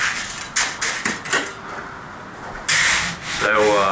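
Shovel scraping and scooping rice coal into buckets: several short rasping scrapes, with a longer, louder scrape about three seconds in.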